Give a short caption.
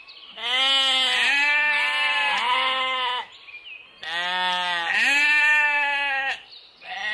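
Sheep bleating over and over.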